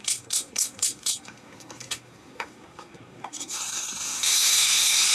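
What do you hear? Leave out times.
A sharp knock.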